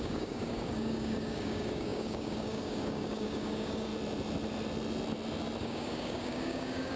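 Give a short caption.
Triumph Daytona 675 inline-triple sportbike engine at speed on track, its note climbing through the revs and dropping back several times through the gears. A heavy rush of wind on the low-mounted camera runs under the engine sound.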